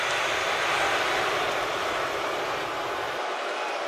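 A steady rushing noise with no distinct events; its deepest part drops away about three and a half seconds in.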